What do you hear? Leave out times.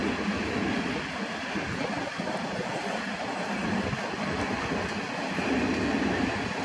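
Long freight train of open gondola wagons rolling past at speed, steel wheels running over the rails in a continuous rumble and clatter.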